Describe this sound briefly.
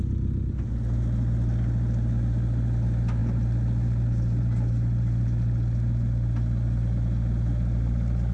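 Large old diesel truck engine running steadily.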